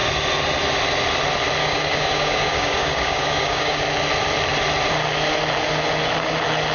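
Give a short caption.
Quadcopter drone's electric motors and propellers running in flight: a steady whine of several tones that drift slightly up and down in pitch as the drone manoeuvres, over a low rumble.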